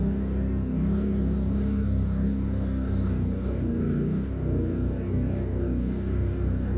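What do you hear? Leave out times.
Quad bike (ATV) engine running under throttle, revving up and down.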